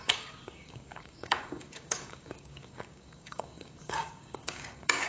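Close-up wet chewing and mouth smacking of a person eating soft chocolate pudding with vanilla custard, coming in irregular bursts.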